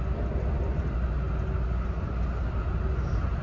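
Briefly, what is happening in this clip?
Volvo B7TL double-decker bus under way, heard from inside: a steady low diesel engine drone with road noise and a faint high whine that wavers a little in pitch.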